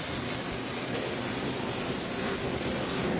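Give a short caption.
An electric welding arc hissing and crackling steadily.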